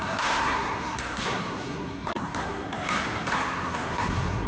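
Table tennis rally: the ball ticking sharply off the paddles and bouncing on the table, a quick run of clicks every half second or so.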